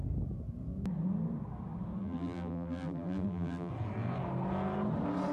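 Drift cars' engines revving up and down over and over as they slide, with short bursts of tyre squeal.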